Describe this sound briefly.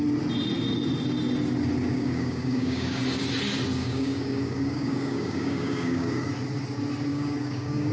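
A group of people humming together on a long, steady 'mmm' at many different pitches that overlap into a drone, as in bhramari (humming bee breath) pranayama.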